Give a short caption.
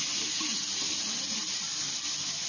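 Whole tilapia deep-frying in hot oil in a large aluminium wok: a steady sizzle.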